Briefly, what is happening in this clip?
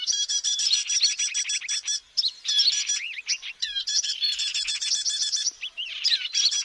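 Recorded lure call of small songbirds: dense, rapid, high-pitched chirping and trilling that goes on continuously with only brief pauses, a track played to draw small birds in.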